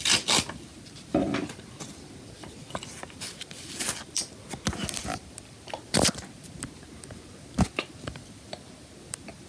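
Scattered clicks, taps and paper rustles from handling objects on a newspaper-covered table, with sharp knocks about 5 and 6 seconds in.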